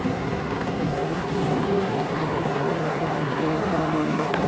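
Ammann tandem asphalt roller's diesel engine running steadily, a constant hum with no change in pitch.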